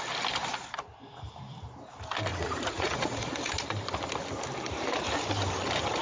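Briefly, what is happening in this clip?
G-scale model steam train running on its track: a steady mechanical whirr and rattle of the motor and wheels on the rails.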